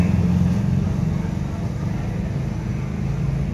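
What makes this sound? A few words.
motor vehicle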